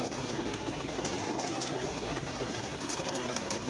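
Open-car miniature park train running along its track through a tunnel: a steady rumble of wheels on rail.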